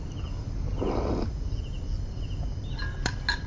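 Crickets chirping steadily in the background, with a brief soft breathy noise about a second in. Near the end come two light clinks of a spoon against a porcelain soup bowl.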